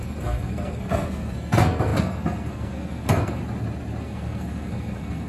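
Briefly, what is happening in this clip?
Recycling truck's diesel engine running steadily.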